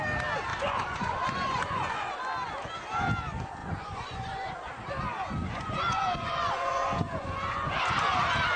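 Crowd at a high school football game shouting and calling out, many voices overlapping with no single speaker standing out. It swells louder about eight seconds in, as a play gets under way.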